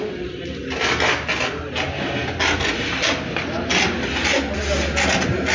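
Hand trowel scraping and spreading cement mortar across the back of a ceramic wall tile, in a series of short, uneven scraping strokes, two or three a second, starting about half a second in.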